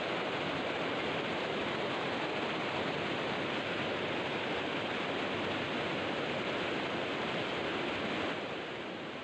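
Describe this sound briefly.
Water pouring over a small concrete weir.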